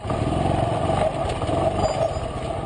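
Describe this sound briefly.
Motorcycle engine running steadily at low speed.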